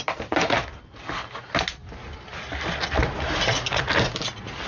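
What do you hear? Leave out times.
A long cardboard box being opened with a box cutter and its contents handled. The cardboard scrapes and rustles.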